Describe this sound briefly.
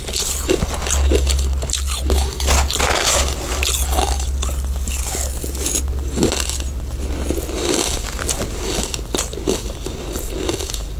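A person biting and chewing frozen, icy food.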